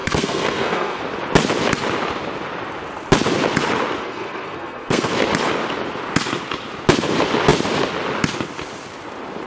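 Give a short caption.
A 21-shot mixed-effect fireworks cake firing in sequence.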